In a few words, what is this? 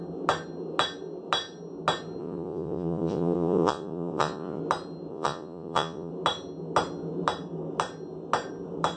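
hammer on anvil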